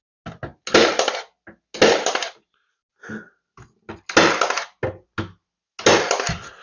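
23-gauge pneumatic pin nailer firing pin nails into a wooden toe kick: a string of sharp snaps at irregular intervals, five loud ones and several lighter ones in between.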